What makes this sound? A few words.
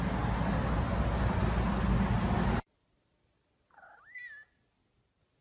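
cat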